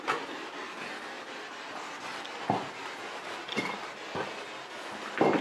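Footsteps and scuffs on a gritty floor: a handful of irregular knocks over a steady hiss.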